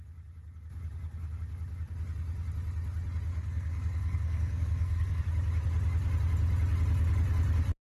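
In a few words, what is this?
motorcycle engine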